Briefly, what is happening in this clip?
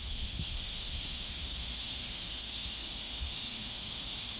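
Cicada chorus: a loud, steady, high-pitched buzzing drone that does not let up.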